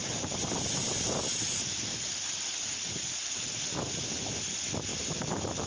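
Waterfall plunging into a rock pool: a steady, loud rush of falling water and splashing.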